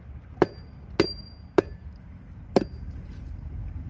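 Long-bladed knife chopping into a large sailfish on a wooden board: four sharp chops about half a second to a second apart, some with a brief metallic ring from the blade.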